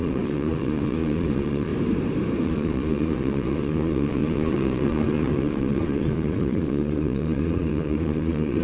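Steady low rumble of wind buffeting the microphone, with surf washing on the beach behind it.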